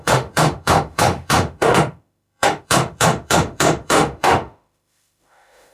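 Hammer tapping copper boat nails and burrs up snug in wooden dory bottom boards against a heavy steel backer, in quick even blows about three a second. Eight strikes, a short pause, then seven more, stopping about four and a half seconds in.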